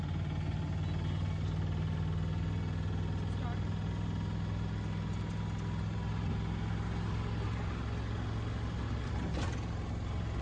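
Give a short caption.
Engine and road noise heard from inside an open-sided auto-rickshaw as it drives: a steady, loud low rumble.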